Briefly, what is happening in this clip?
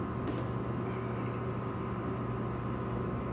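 Plastic spoon handle stirring sticky bread dough in a glass bowl.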